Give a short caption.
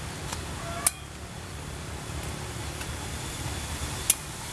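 Plant stems snapped off by hand while picking greens.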